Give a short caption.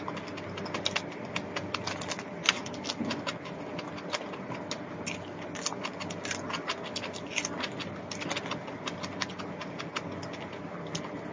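Close-up mouth sounds of a person eating chicken wings by hand.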